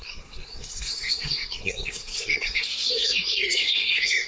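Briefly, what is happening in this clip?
Many small birds chirping and twittering in a dense, continuous chorus.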